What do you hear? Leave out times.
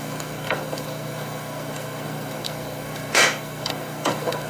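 Clicks and knocks of a record turntable being handled, the tonearm lifted and set over the vinyl record.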